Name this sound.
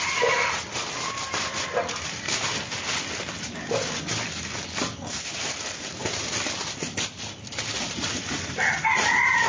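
aluminium foil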